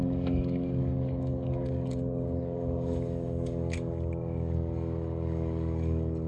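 Boat motor running steadily at a constant low speed, an even hum with no change in pitch, with a few light clicks around the middle.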